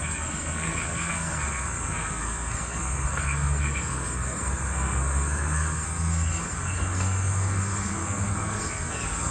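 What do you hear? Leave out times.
Evening outdoor ambience: a steady high insect hum with long runs of quick, evenly repeated chirps at two pitches, over a low rumble that swells in the later part.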